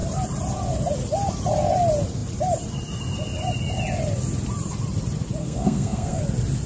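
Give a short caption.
Spotted dove cooing: phrases of short, low, arched coos repeated again and again.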